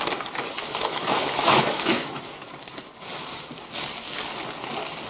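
Wrapping paper rustling and tearing in uneven bursts as presents are unwrapped, loudest about a second in.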